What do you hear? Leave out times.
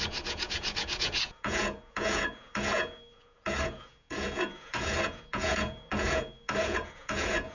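A hand wire brush scrubbing rust off a steel tool handle in quick strokes.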